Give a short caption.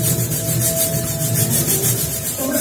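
Pressure cooker on a low gas flame, building pressure toward its whistle, with a faint steady hiss.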